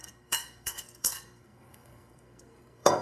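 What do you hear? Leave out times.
Metal spoon clinking and scraping against a glass mixing bowl while the last of a thick marinade is scraped out.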